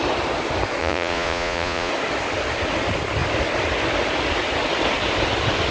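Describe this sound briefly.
Ocean surf breaking along a sandy beach and rocky shore, a steady wash of waves, with wind buffeting the microphone in low, uneven rumbles.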